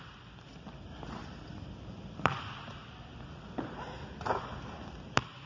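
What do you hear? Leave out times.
A basketball bouncing on a hardwood gym floor.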